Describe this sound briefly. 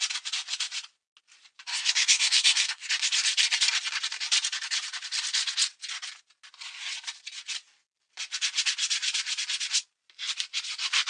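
Sandpaper rubbed by hand over a small block of scrap wood.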